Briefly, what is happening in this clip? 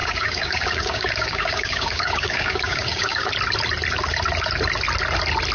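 Shallow creek trickling steadily over rocks through a small cascade between boulders.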